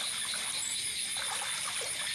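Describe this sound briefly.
Shallow pond water splashing and trickling as a person wades in and dips a bamboo fishing rod and line, in irregular bursts over a steady, high-pitched night chorus.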